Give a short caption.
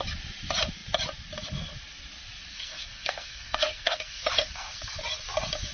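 Grated carrots sizzling as they fry in a small pan on a portable gas camping stove, with a utensil scraping and clinking against the pan as the sauce is stirred.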